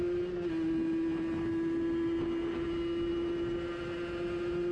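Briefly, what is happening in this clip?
Junak Furious 50's 50 cc two-stroke single, a copy of the Minarelli AM6, running hard at cruising speed.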